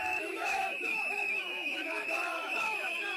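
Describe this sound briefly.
A crowd of protesters shouting together, many voices overlapping, with a steady high-pitched tone sounding beneath the voices.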